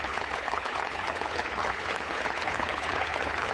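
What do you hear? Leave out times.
Stadium crowd applauding steadily, with hands clapping close by.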